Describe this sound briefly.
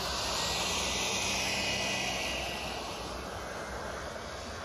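Kingtech K45 turboprop turbine on a radio-controlled Pilatus PC-6 Porter model running, a turbine whine over propeller noise.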